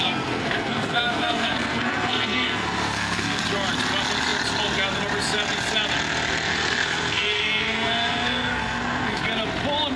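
Several street stock race cars' engines running together around a dirt oval, a steady layered drone heard from the grandstand.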